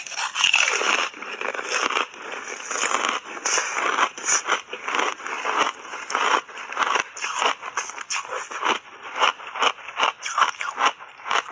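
Crunchy ice chips coated in matcha powder being bitten and chewed, a fast, irregular run of sharp crunches.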